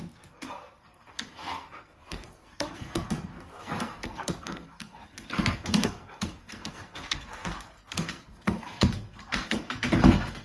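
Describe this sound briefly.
Two dogs play-fighting on a hardwood floor: whines and yips in irregular bursts among many quick clicks and knocks of claws and paws on the boards.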